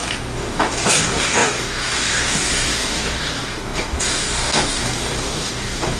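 A door being opened: a few short clicks and knocks from the latch and door, the loudest about a second in and two more around four to five seconds, with a faint hiss between them.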